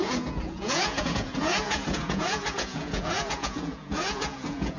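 Car engine revved hard in quick repeated throttle blips, its pitch rising about twice a second, with sharp exhaust cracks between the blips. Heard from inside the cabin.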